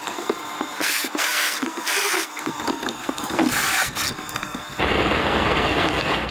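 Tree branches scraping and crackling against the aerial bucket in a run of short rasps. From about five seconds in comes a steady low mechanical rumble with hiss: the bucket truck's boom in motion.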